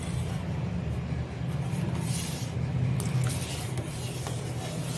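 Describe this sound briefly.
Steel slotted spoon stirring hot milk in a steel pan, with soft, scattered scrapes against the pan, over a steady low hum.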